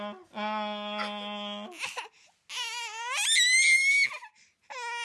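A person holds a long, steady 'ahhh' twice, then a baby girl answers with a high cry that rises sharply in pitch, and gives a shorter cry near the end.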